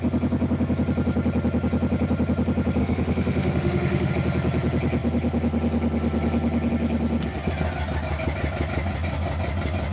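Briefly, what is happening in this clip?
Stage-1 Buick 455 V8 with a Holley 850 double-pumper carburettor, running at a steady fast idle, heard from inside the car.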